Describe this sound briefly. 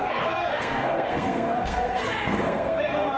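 Muay Thai pad work: kicks landing on Thai pads, with shouted voices.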